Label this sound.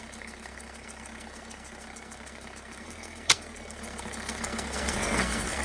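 tractor engine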